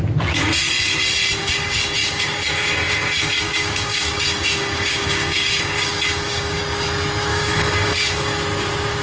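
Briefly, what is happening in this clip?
Corded angle grinder with a small abrasive disc spins up to a steady whine and is pressed against a steel oil pan in repeated short passes, grinding the plating off around the drain-plug hole to prepare it for silicon-bronze TIG welding.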